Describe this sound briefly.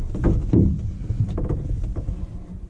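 Irregular knocks, bumps and rubbing of hands working plastic water pipes and a plastic tap unit under a caravan washbasin while a pipe is pushed into a push-fit connector.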